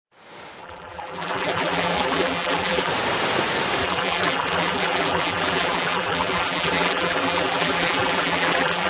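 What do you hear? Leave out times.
Waterfall.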